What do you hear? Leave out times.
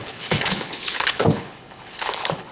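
Sheets of paper rustling and crackling as they are handled, in several short clusters of crinkly noise.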